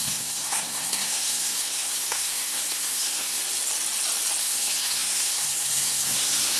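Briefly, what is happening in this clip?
Cornstarch-dusted crab pieces sizzling steadily as they fry over low heat in a little oil in a wok. Occasional light taps and scrapes of tongs and a spatula turning the pieces.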